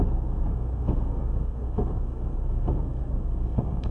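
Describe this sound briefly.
Steady low rumble of a car's engine and tyres on a snow-covered road, heard from inside the cabin, with scattered light ticks.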